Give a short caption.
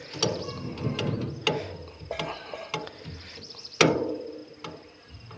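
A screwdriver turning a screw in the metal feed-horn collar of a satellite dish, giving scattered clicks and short scrapes.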